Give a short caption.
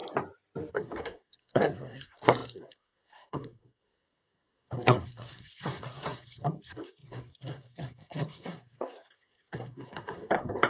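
Irregular clicks, knocks and scraping of hard plastic washing-machine lid parts and a screwdriver being handled while the lid's hinge and lock are fitted, with a few louder thunks.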